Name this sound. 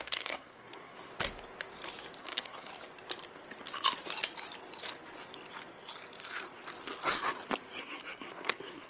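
crunchy snack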